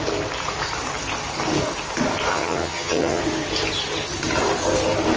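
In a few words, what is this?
deep frying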